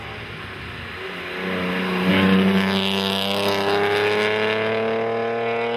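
BMW 323i race car's straight-six engine accelerating up the hill in one long pull, pitch rising steadily. It gets louder about one and a half seconds in as the car comes close.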